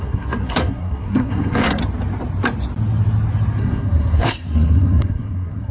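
A golf driver hits a teed ball with one sharp, loud crack about two-thirds of the way in. A few lighter clacks come before it as the bucket dispenser's lever is worked and a ball drops onto the tee. A steady low rumble runs underneath.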